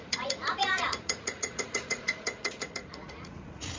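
Quick, even metallic tapping, about six taps a second, each with a short ring, then a brief burst of crackling hiss near the end as an arc welder strikes up on a steel brake caliper pin.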